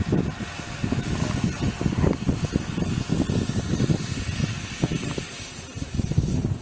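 Wind buffeting the microphone in an irregular, gusty rumble. Underneath is a faint steady whine from a distant radio-controlled competition helicopter in flight.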